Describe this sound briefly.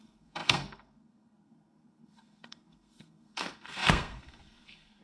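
A few dull knocks with faint clicks between them, over a low steady hum.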